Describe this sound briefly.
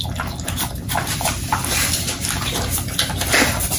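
English Bull Terrier eating dry kibble mixed with liver chunks from a stainless steel bowl: steady crunching and chewing, with a few sharper clicks, over a low steady background hum.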